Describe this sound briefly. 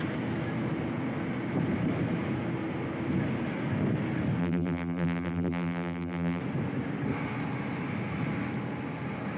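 Loaded-haul dump truck driving slowly along a dry dirt road: the diesel engine runs steadily under a continuous rumble of tyre and wind noise.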